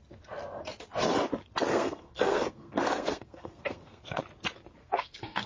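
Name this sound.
noodle slurping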